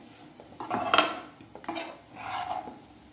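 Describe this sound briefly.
Metal spoon scraping round a frying pan as sliced bitter gourd frying in it is stirred and tossed with spice powder and salt.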